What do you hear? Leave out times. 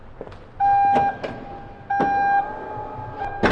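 SUV power tailgate closing.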